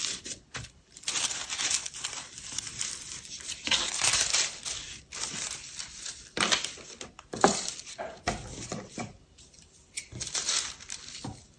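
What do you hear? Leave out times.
Tissue paper rustling, crinkling and tearing as sheets are handled and pressed into place.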